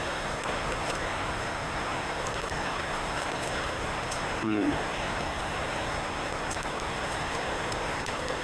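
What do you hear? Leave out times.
Light drizzle falling, a steady soft hiss with scattered faint ticks of drops.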